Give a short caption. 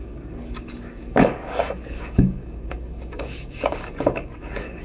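Photobook pages being handled and turned.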